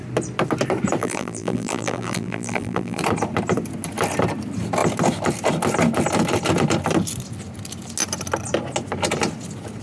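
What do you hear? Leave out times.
A ratchet wrench and socket clicking in quick runs with short pauses, mixed with metallic rattling of the tools and handling of the plastic bumper, as the bumper's bolts and clips are undone.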